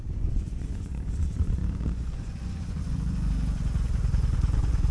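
KTM 950 Super Enduro's V-twin engine running at low speed with a fast, even firing beat, getting louder in the second half.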